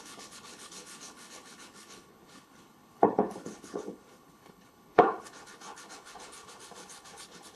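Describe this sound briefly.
A wooden knife handle being hand-sanded, rubbed back and forth in quick strokes.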